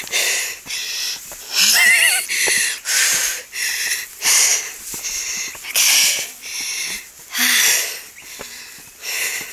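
Heavy, rapid breathing close to the microphone, about two breaths a second, from a person out of breath while climbing steep steps. A short, louder voiced breath comes about one and a half seconds in.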